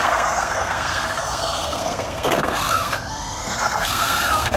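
Small electric RC cars (SG1603/SG1604 1/16-scale, stock, on road tyres) running on asphalt: a steady rush of motor and tyre noise, with the motor whine briefly rising and falling twice in the second half. Two sharp knocks stand out, the louder about two seconds in and another near the end.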